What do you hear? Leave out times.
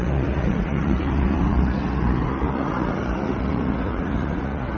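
City street ambience: a steady rumble of road traffic from passing vehicles, heaviest in the low end, swelling and easing slightly as vehicles go by.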